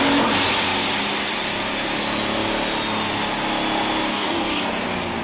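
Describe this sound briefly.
Turbocharged diesel Pro Stock pulling tractor running hard under load.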